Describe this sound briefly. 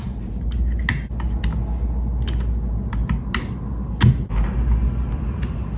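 Gloved hands handling a power bank, cables and phones: scattered light clicks and taps of plastic.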